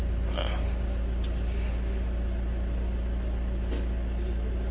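Steady low rumble of the Mitsubishi Pajero Sport's diesel engine idling, heard from inside the cabin, with a couple of faint ticks.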